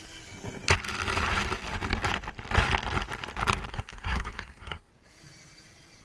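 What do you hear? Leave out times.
RC scale crawler driving through a shallow rocky stream. A faint steady motor whine comes first.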